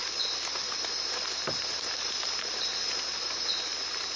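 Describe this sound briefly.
Rainforest ambience.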